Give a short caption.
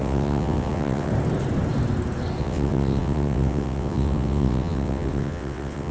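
Wind rumbling steadily over the microphone of a body-mounted camera on a moving mountain bike, mixed with the bike's rolling noise.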